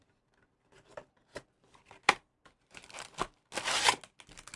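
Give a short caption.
Cardboard blaster box of trading cards being torn open and its foil-wrapped packs pulled out: scattered light clicks.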